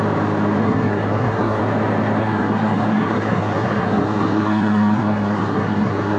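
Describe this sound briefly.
Bad Boy ZT Elite zero-turn riding mower's engine running at a steady speed while mowing, a constant drone with no change in pitch.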